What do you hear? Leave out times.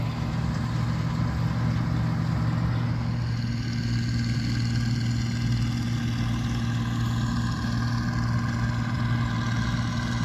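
Bizon Super Z056 combine harvester's diesel engine running steadily under load.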